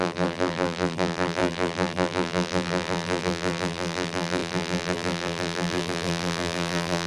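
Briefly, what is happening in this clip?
GWR 57xx pannier tank locomotive 7714 working hard with a train of coaches.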